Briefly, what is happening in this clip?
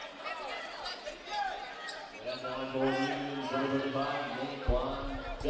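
Indistinct voices of players and spectators chattering over one another in an echoing gymnasium.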